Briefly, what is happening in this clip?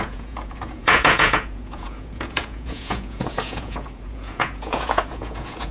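Paper handling as loose gold embossing powder is knocked off a card onto a folded scrap sheet: short bursts of quick light taps and paper rustles.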